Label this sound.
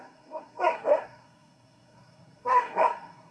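dog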